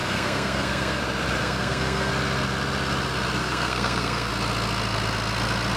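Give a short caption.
Sonalika tractor's diesel engine running steadily under load while it drives a rotary tiller through wet paddy mud, its pitch shifting slightly.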